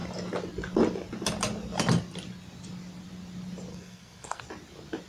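Light clicks and taps of a clear plastic pencil case and the things in it being handled, several in the first two seconds, then a few fainter ones.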